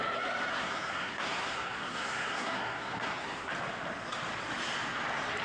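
Ice hockey play: skates scraping across the ice in a steady hiss, broken by several sharp clacks of sticks and puck hitting.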